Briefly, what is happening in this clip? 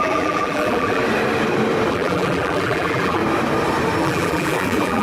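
A Pesa Elf 2 (22WEd) electric multiple unit pulls in along the platform and slows to a halt, with rolling noise and steady whining tones from its drive and brakes.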